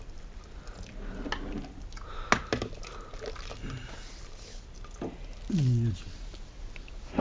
4GGG+6G Leh - Leh - Ladak - Inde
Leh - Ladak - Inde
Monastère Spitukh Gonpah - avec une vue imprenable sur l'aéroport de Leh.
Ambiance et cérémonie
Fostex FR2 + AudioTechnica AT825
Ladakh, India, 18 May 2008